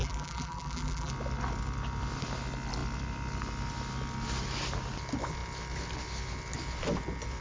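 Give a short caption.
Knocks and clatter of buckets and gear being handled on a small boat's deck.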